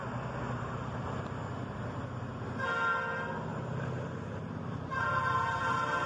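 Diesel locomotive horn sounding a chord in a short blast about two and a half seconds in, then a longer blast near the end, over the steady rumble of a passing train. The short-then-long pattern is the close of the grade-crossing signal.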